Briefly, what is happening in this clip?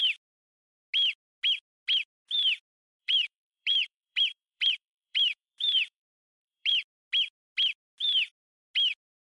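Marmot alarm calls.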